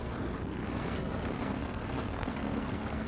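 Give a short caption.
Honda XR650L single-cylinder four-stroke engine running under way, mixed with the rush of wind on the handlebar-mounted mic.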